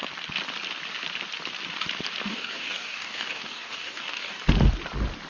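Steady hiss of water with many fine crackling ticks, broken by a short low rumble about four and a half seconds in.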